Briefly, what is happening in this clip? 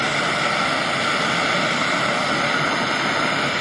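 MAPP gas hand torch burning with a steady hiss, its flame held on a hedge trimmer's exhaust pipe to burn the carbon out of it.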